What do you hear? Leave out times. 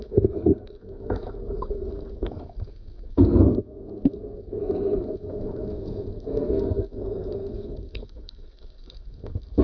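Underwater sound picked up by a camera in a waterproof housing: a steady low hum under repeated dull surges of water moving past the housing.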